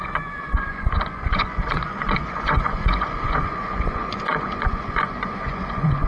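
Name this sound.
equipment handling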